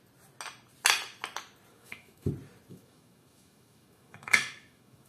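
Wooden grip panels of a Colt Trooper MK III revolver being handled and fitted against its steel frame: irregular light clicks and knocks, a dull thump about halfway, and the sharpest click about four seconds in.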